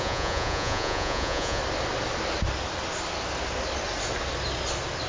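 Steady rushing background noise, with a single short low thud about two and a half seconds in.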